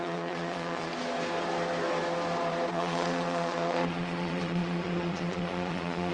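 Steady drone of a sea-rescue cruiser's engines heard on board, a hum holding one unchanging pitch; its tone shifts slightly and gains a little low rumble about three and a half seconds in.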